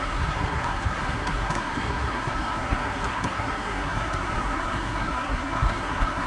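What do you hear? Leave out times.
Steady machine hum with several steady whining tones, the highest sinking slightly over time.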